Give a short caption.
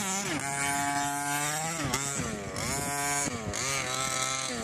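HPI Baja 5B RC buggy's small two-stroke gasoline engine, revving up and easing off over and over in long rising and falling whines as it is driven over dirt.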